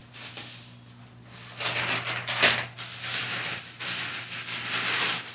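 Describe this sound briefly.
Tissue paper rustling and crinkling as a gift bag is unwrapped by hand.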